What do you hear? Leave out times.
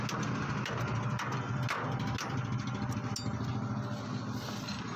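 An engine idling steadily.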